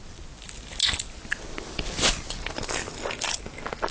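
Close-miked chewing and mouth sounds of a person eating a soft baked pancake, with a few short clicks, the sharpest about two seconds in.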